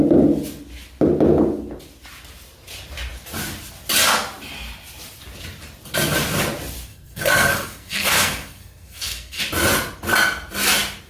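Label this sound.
rubber mallet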